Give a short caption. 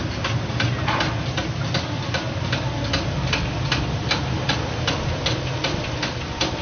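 Level-crossing bells striking in a rapid, even ticking while the barriers rise after a train has passed.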